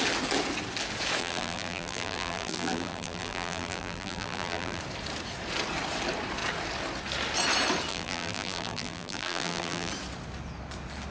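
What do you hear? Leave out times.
Broken windshield glass crackling and scraping as it is walked on and handled.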